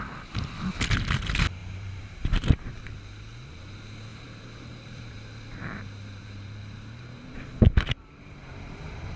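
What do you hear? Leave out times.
Rushing whitewater of a river standing wave streaming past a camera held low at the water's surface.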